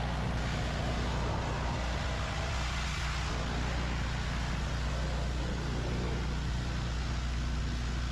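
Gas pressure washer engine running steadily under the continuous hiss of its high-pressure water spray.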